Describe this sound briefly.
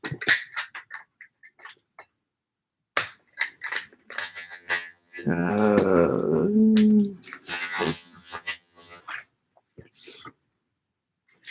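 LEGO plastic pieces being handled and set down on a table: scattered sharp clicks and clatters.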